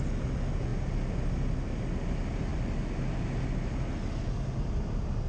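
Single-engine light aircraft's engine and propeller running steadily at high power on the takeoff run from a grass strip, heard from inside the cabin with rushing wind.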